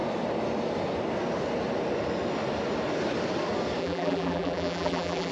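Shinkansen bullet train pulling in alongside the platform, a steady rushing noise as its cars glide past.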